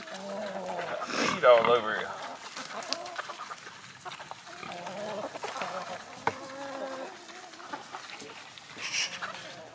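Chickens clucking and calling. There are several separate calls, the loudest about one and a half seconds in.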